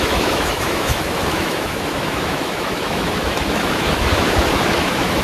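Steady rushing of wind through the woodland and over the microphone, with low buffeting and a few faint, sharp ticks.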